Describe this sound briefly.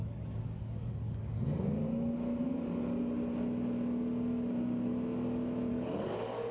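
Drag racing cars launching and running down the strip at full throttle.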